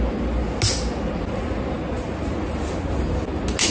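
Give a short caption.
Three sharp clicks over a faint steady room hum.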